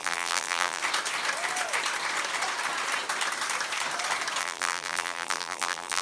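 An indoor audience applauding: many people clapping steadily.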